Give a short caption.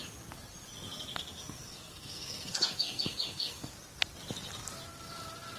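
Cockatiel chirping and chattering in a string of short, rapid trilled phrases, with a few sharp clicks in between.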